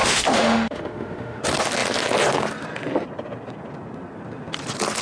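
Car tyre rolling over and crushing objects on asphalt: a foil balloon bursting under the wheel, then a plastic tube of sweets cracking and crunching. Three separate bursts of cracking and crackling noise.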